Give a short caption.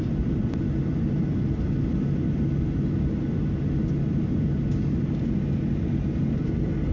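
Boeing 737 turbofan engines running at taxi power, heard inside the cabin as a steady hum over a low rumble.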